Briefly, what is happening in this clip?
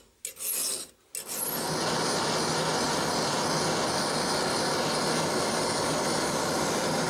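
Two strokes of a hand file on steel rods clamped in a vise.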